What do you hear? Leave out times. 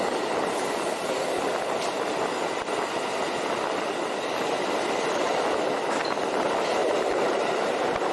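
New York City subway train standing at a station with a steady hum.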